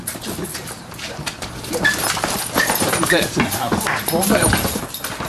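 Indistinct voices and short vocal sounds with scattered clicks and knocks.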